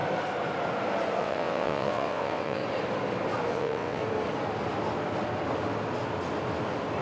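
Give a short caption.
Tram riding along its line, heard from inside: steady running noise of wheels on rails with a motor whine that rises, falls and rises again in pitch as the tram speeds up and slows.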